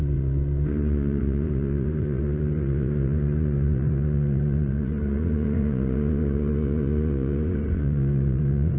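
Suzuki Gladius 650's V-twin engine running while the motorcycle is ridden along the road. Its pitch sags slowly and shifts abruptly about half a second in, again past halfway and near the end.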